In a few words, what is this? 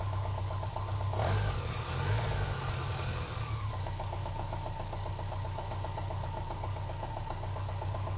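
motorcycle engine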